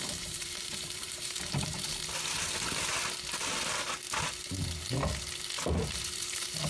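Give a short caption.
Zucchini slices sizzling in a nonstick frying pan, a steady frying hiss, with scattered clicks and knocks of a spatula and cookware against the pan.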